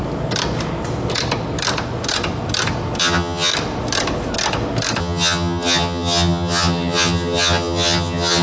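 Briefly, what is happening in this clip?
Hand rivet-nut (nutsert) tool being worked to set a rivet nut in the radiator support.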